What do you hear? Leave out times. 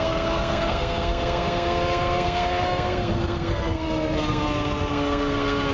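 Yamaha R6's inline-four engine running hard at high revs.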